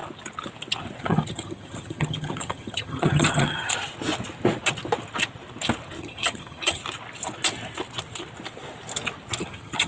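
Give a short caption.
A person eating by hand, close up: scattered sharp clicks and smacks of chewing.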